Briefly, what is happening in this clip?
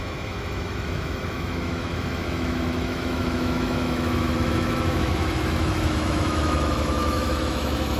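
Bell B25 articulated dump truck's diesel engine pulling the truck, laden with stone, up a dirt ramp. It grows steadily louder as the truck approaches and passes close by, its engine note shifting as it works up the slope.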